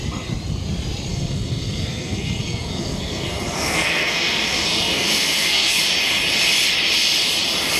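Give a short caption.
Cessna Caravan single-engine turboprop taxiing close by: a steady high-pitched turbine whine over the propeller's drone. It grows louder as the aircraft comes near.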